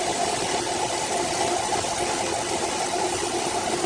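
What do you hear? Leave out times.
Horizontal band sawmill running steadily, its band blade cutting through a stack of wooden boards.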